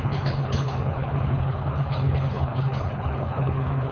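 Steady low hum inside a Kone traction elevator car, with a few faint clicks in the first second and again around the middle.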